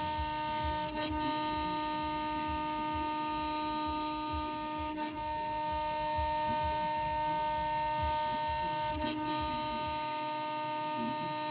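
CNC router's GDZ-80 2.2 kW spindle whining steadily as its end mill cuts a pocket into a 20 mm aluminium plate. The sound breaks briefly about every four seconds.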